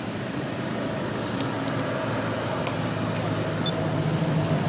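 Low steady hum of a motor vehicle engine, growing louder in the second half, with a couple of faint clicks.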